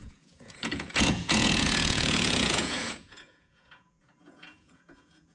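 Impact wrench run in a single burst of about a second and a half, after a few sharp metal knocks.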